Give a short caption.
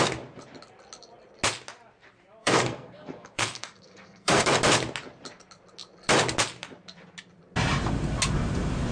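Saiga 12 semi-automatic 12-gauge shotgun firing a string of about a dozen shots at an uneven pace, some in quick pairs, with spent shells ejecting.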